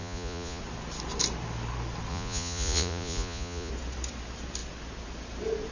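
Small scissors making faint, irregular snips in watercolour paper while cutting around tiny stamped leaves, a few short clicks a second apart, the sharpest about two and a half seconds in.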